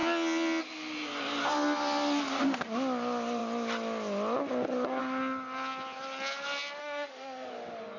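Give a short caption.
Hillclimb race cars driven hard one after another, engines revving high and falling back in pitch again and again at each gear change as they pass.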